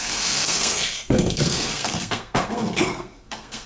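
Die-cast toy car rolling down a plastic Hot Wheels track with a rushing whir, then landing with a sharp clack about a second in, followed by several smaller clatters as it bounces across the tabletop.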